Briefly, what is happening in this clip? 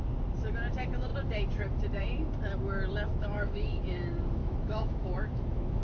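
Steady low road and engine noise heard from inside the cab of a vehicle cruising at highway speed, with no change in speed.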